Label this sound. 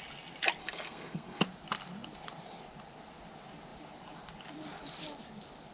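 insects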